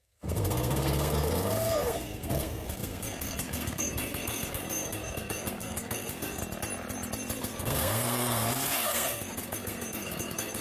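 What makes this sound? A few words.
chainsaw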